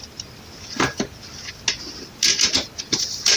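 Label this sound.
vulcanizer clamp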